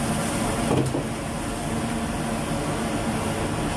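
Steady roar of a gas wok burner and kitchen ventilation under a wok of melted margarine, with a single metal clink about a second in.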